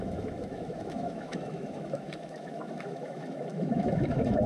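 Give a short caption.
Muffled underwater rushing from a scuba diver's regulator and exhaled bubbles.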